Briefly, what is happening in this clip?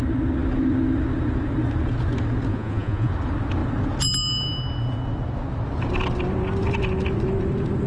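A car driving at city speed: a steady engine drone with road noise.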